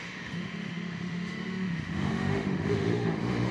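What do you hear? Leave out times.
Bored-and-stroked Honda GL100 single-cylinder four-stroke motorcycle approaching on test ride.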